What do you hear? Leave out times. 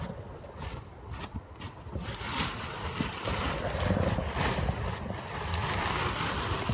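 Rustling and crinkling of tent nylon as the bundled inner tent is handled and pulled into the outer tent, with a low rumble of wind or handling on the microphone. It cuts in suddenly.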